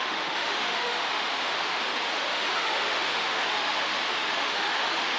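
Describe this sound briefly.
Steady rushing hiss of water pumped in a thin sheet up the ramp of a standing-wave surf simulator, unchanging throughout.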